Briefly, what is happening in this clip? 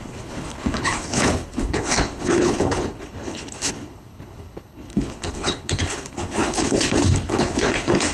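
Golden retriever rummaging through a packed suitcase: irregular rustling, scraping and clattering of clothes, shoes and cables being pushed about and pulled out.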